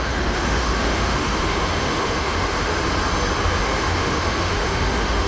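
Steady, unbroken rush of blowing air from a motor-driven blower, even in level and pitch.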